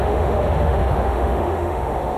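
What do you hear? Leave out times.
Class 37 diesel locomotive's English Electric engine running, a low rumble that slowly fades as the train draws away down the line.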